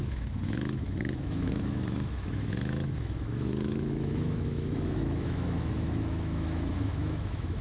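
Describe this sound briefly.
Quad bike (ATV) engine running under load on a muddy track, its pitch rising and falling with the throttle.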